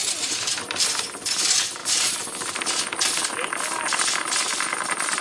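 Metal chain of a hand-hauled chain ferry clinking and rattling as it is pulled along, a dense run of metallic clicks that stops suddenly at the end.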